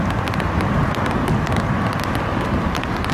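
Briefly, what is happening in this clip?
Steady low outdoor rumble, with many sharp, irregular ticks scattered through it.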